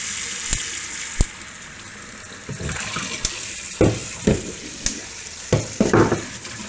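Kitchen tap running steadily into a sink, with a series of sharp knocks and splashes as a lump of ice and a plastic tub are handled under the stream, the loudest knock about six seconds in.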